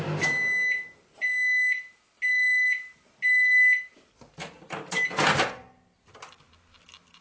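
Microwave oven running with a pulsing hum that cuts off just under half a second in, followed by four beeps about a second apart signalling the end of the cycle. Then a clatter of clicks and knocks as the door latch is released and the door opened.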